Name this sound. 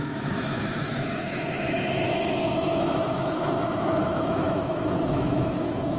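model jet engine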